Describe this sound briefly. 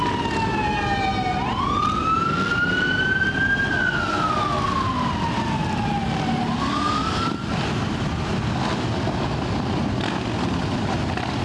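Motorcycle engines running as a column of bikes rides past. Over them a siren first sounds a quick series of stepped tones.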